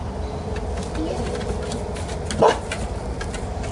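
A dog gives a single short, loud bark a little past halfway through.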